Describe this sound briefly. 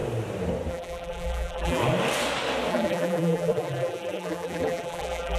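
2019 Corvette Grand Sport's 6.2-litre LT1 V8, warmed up, revved through its NPP dual-mode exhaust with the valves open.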